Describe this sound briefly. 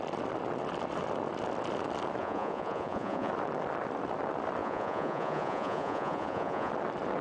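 Steady rush of wind buffeting a camera microphone mounted on a bicycle's stem during a fast downhill road descent.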